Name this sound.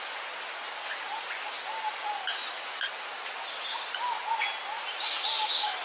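manakin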